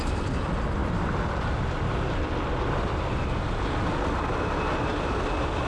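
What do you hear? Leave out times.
Motor scooter on the move, heard from the rider's seat: the small engine running steadily under heavy wind and road noise.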